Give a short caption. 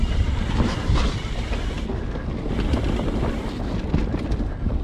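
Wind rushing over the microphone and mountain bike tyres rolling over a dirt singletrack at speed, with scattered knocks and rattles from the bike over bumps and roots.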